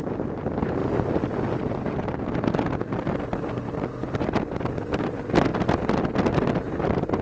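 Wind rushing over the microphone on a moving motorcycle, with the bike's engine running steadily underneath at road speed.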